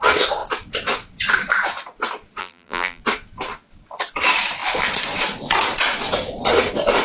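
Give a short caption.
Close-up crunching and chewing as a person bites into and eats a hard, translucent blue slab.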